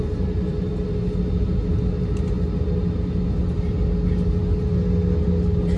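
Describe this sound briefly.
Airbus A320's CFM56 jet engines heard from inside the cabin over the wing while the jet rolls on the ground before takeoff: a steady low hum with two held tones, growing slowly louder.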